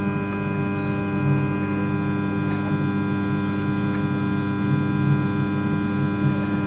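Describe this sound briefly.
Steady electrical mains hum, a low buzz with many even overtones, with a few faint clicks along the way.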